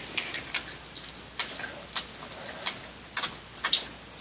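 Puppy chewing and biting on a plastic toothbrush while its teeth are brushed: faint, irregular clicks of teeth on the brush, roughly one every half second, the loudest near the end.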